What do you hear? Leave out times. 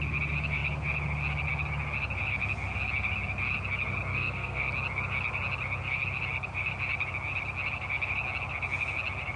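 A faint, dense chorus of frogs calling without pause.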